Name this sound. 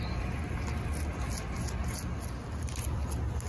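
cat chewing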